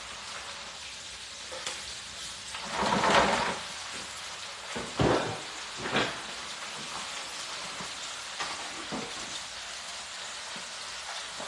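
Floured chicken wings frying in a countertop deep fryer: a steady sizzle of hot oil, rising to a louder burst of sizzling about two and a half seconds in. Two sharp knocks follow a couple of seconds later, with a few lighter clicks after them.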